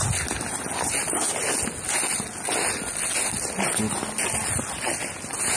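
Footsteps on grass and soil as a person walks, a series of irregular soft steps over a steady, faint, high-pitched hiss.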